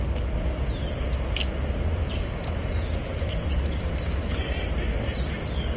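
Birds chirping in the trees: scattered short calls over a steady low rumble, with a couple of sharp clicks.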